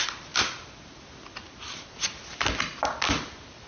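A deck of tarot cards being shuffled by hand: a string of short, soft card snaps and flicks, with quiet gaps between and several close together in the second half.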